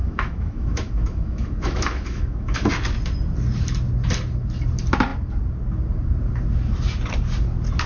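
Fishing rods and reels clicking and knocking against one another as rods are shifted and one is drawn out of a crowded rod rack: irregular light clacks, about a dozen, over a steady low hum.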